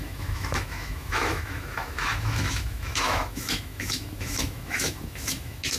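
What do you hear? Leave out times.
A Persian cat's paws raking and scratching the litter in a plastic litter box, covering up after urinating: a longer scratchy rustle early on.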